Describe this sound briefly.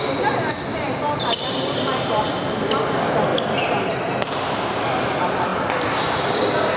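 Badminton rally in a large sports hall.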